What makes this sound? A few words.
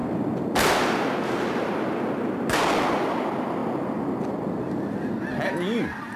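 shotgun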